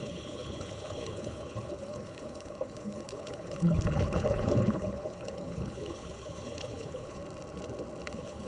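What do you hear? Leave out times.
Underwater sound recorded by a camera among scuba divers.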